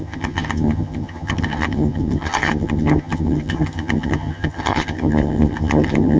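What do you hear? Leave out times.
Water movement heard underwater by an action camera's microphone inside its sealed body: a muffled low rumble and gurgle, broken by irregular clicks and knocks.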